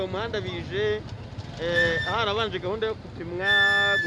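A person talking, over a steady low rumble of street and traffic noise.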